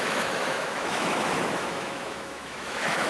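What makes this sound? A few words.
sea waves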